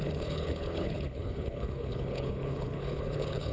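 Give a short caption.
Motorcycle engine running on the move, with wind noise over the microphone.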